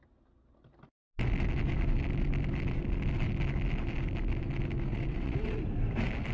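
After a faint stretch, a loud, steady vehicle noise starts suddenly about one and a half seconds in: engine hum under a dense rushing noise. It is loudest about six and a half seconds in.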